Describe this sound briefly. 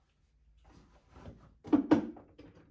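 Scattered handling noises: irregular clicks and knocks.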